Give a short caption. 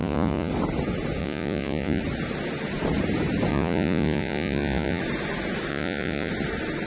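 Wind buffeting the microphone over the low rumble of a passenger train, heard from a coach window. The loudness swells and falls.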